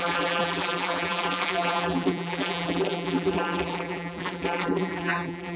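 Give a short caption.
Firecrackers and fireworks going off.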